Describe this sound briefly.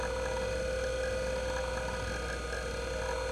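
IBM WDA-L42 40 MB single-platter hard drive from 1992 running the hdmotion seek test. A steady spindle whine sits under continuous soft head-seek chatter that swells and fades as the heads sweep back and forth across the platter.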